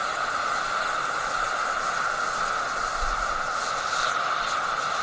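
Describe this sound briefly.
Pyrotechnic red distress hand flare, a year past its expiry date, burning with a steady loud hiss and rush.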